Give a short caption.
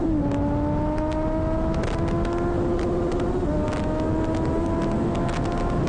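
Motorcycle engine under way.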